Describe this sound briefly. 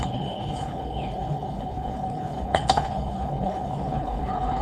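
A few sharp computer mouse clicks.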